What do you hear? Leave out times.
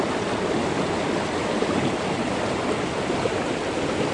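Steady rushing of a fast-flowing creek over rocks, its strong current making an even, unbroken sound.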